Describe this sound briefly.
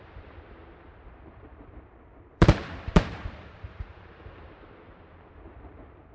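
Aerial firework shells bursting.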